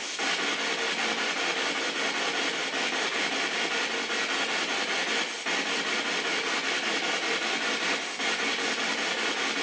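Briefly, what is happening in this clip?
A loud, steady hiss of static-like noise that cuts in abruptly after a brief moment of dead silence.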